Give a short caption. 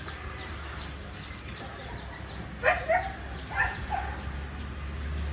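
Outdoor evening ambience: a quick run of faint, high chirps.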